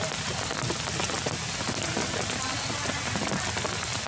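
Rain pattering on wet ground: a steady hiss with many irregular sharp drips.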